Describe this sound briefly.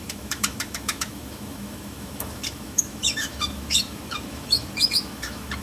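Small cage birds giving short high chirps, scattered through.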